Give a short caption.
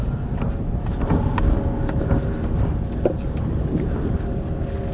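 Wind rumbling on the microphone over the sea.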